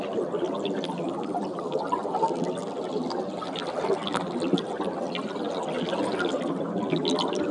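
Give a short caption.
Running water gurgling and trickling, a soft, steady burble with small drips and splashes.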